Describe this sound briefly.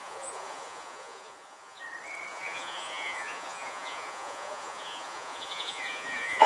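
Garden ambience with small wild birds chirping and calling on and off throughout.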